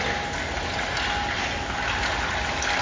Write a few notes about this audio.
Although very sunny in this period the weather stayed cold and today it even snowed gently for a short time. The flakes immediately melted on touching the roof and the water dripped rhythmically down the building knocking into the metal window sills on the way. This is the main sound. The building was partially renovated two years ago and all the stone sills were covered with galvanised zinc. It's made quite difference to the soundscape of the Hinterhof when it rains (or snows). The continuous tone is made by the heating system and is the local soundmark that plays often but quite unpredictably.